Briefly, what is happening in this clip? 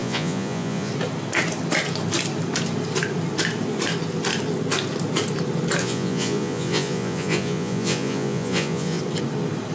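Doberman licking and smacking its lips as it eats yogurt off a spoon.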